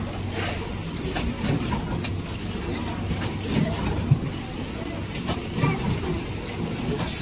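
Tray flow-wrap packing machine running: a steady low mechanical hum with sharp clicks roughly once a second and a short hiss near the end.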